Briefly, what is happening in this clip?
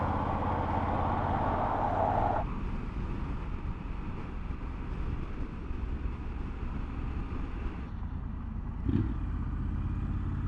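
Riding sound of a Triumph Scrambler 1200 on the move in traffic: a steady low engine rumble under heavy wind noise on the microphone. The sound changes abruptly several times.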